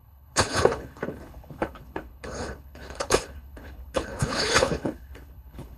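Kohler Courage 19 hp single-cylinder engine turning over on its electric starter, starting about half a second in. It chugs with a regular beat about every 0.4 s as it gets past each compression stroke with the spark plug in. It cranks without starting on a jump-starter battery that has sagged below 12 volts.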